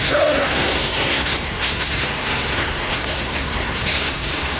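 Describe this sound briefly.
Dry grass and reedmace (Typha) seed fluff rustling as hands work them into a tinder bundle.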